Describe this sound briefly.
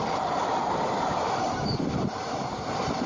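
EF210 electric locomotive hauling a container freight train past at close range.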